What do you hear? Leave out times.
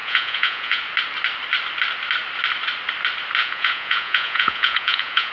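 Airsoft gun firing.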